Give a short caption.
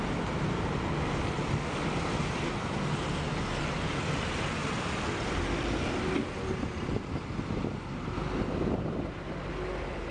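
Double-decker bus diesel engines running and pulling away, with cars passing and general city traffic noise.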